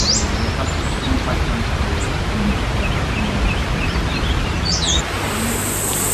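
Outdoor ambience of birds chirping now and then over a low rumble. About five seconds in, it switches to a steady high-pitched drone of insects.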